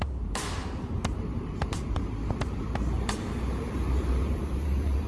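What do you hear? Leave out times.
Town-street ambience: a steady low rumble with many short sharp clicks scattered through it.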